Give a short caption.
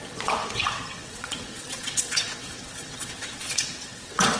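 Raw chicken being rubbed with a wet marinade of vinegar, lemon juice and curry paste by gloved hands in a ceramic bowl: irregular squelches and slaps.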